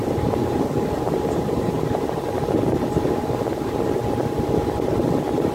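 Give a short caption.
Miller E2 series furnace running steadily in heating mode: an even whooshing rumble with a faint steady hum riding on top.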